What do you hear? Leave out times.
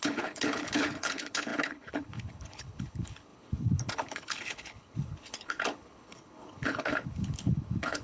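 Pliers cracking and snapping apart the plastic frame of a CRT television's copper-wound deflection yoke.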